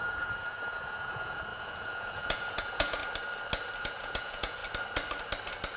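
Doser grinder motor running steadily with a constant whine. From about two seconds in, the doser lever is flicked over and over, giving sharp clacks about three a second as the dosing vanes turn and drop the grounds.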